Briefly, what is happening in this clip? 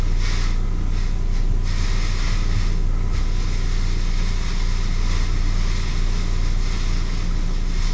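Steady low electrical hum throughout.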